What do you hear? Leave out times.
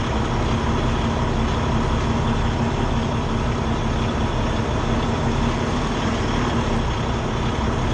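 Semi-truck's diesel engine running steadily as the rig moves slowly.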